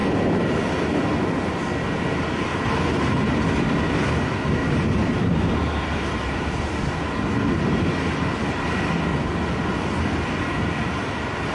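Distant thunder rumbling in long rolling swells, loudest at the start, again about three and a half to five and a half seconds in and once more about seven and a half seconds in.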